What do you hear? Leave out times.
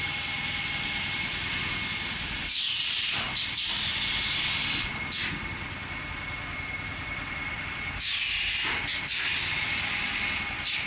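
Automatic three-cavity PET bottle blow molding machine running.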